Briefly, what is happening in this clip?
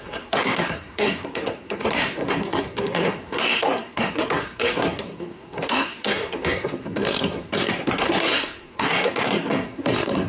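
Ratchet wrench clicking in quick, irregular runs as nuts are tightened onto bolts through slotted steel angle hangers.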